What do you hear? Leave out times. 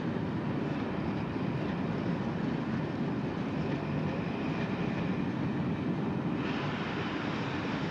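Passenger train coaches rolling past on the rails: a steady rumble of wheels on track.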